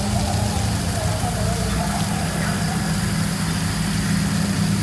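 Steady low mechanical hum like an idling engine or motor, cutting off abruptly near the end.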